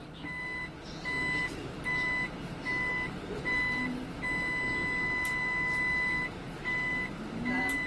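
A city bus's warning buzzer beeping steadily, a little over once a second, while the bus turns, with one held tone about two seconds long midway. Near the end a rising whine as the bus speeds up, over steady road rumble.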